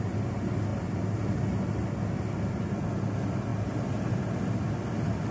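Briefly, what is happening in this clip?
Car cabin noise at highway speed: a steady drone of engine, tyres and wind heard from inside the car.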